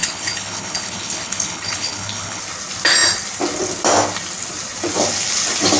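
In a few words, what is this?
frying pan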